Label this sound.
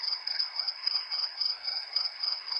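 cricket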